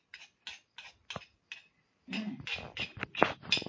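Metal spoon scraping and tapping in a stone mortar of freshly ground chili paste: a string of short clinks, about three a second, coming thicker and louder in the second half.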